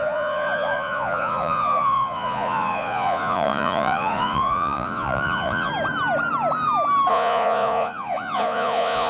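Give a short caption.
Several fire engine sirens wailing and yelping over one another as the trucks pass, with one siren falling slowly in pitch in long glides.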